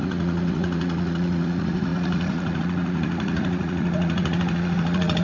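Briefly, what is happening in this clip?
Small wooden boat's engine running steadily at one constant pitch, labouring against a strong current.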